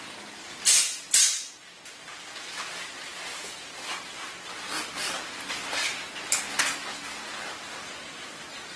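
C-type (C-ring) nail gun firing twice in quick succession, about half a second apart, each shot a sharp loud snap as it closes a ring through the cover. Fainter clicks and snaps follow a few seconds later.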